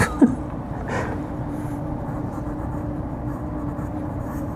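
Graphite pencil scratching and shading on sketchbook paper, a Palomino Blackwing, over a faint steady hum. A brief voice sound comes right at the start.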